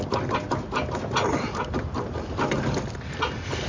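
Pliers working on metal at the mower's front wheel hub: short, irregular clicks and small squeaks as the jaws grip and twist a part.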